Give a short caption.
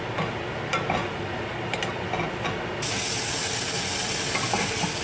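Sliced shiitake mushrooms sizzling in oil in a nonstick pot.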